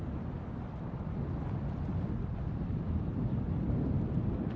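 Wind buffeting the microphone in a steady low rumble, over the wash of choppy sea water.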